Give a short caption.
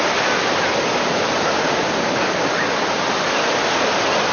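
Surf breaking on the beach.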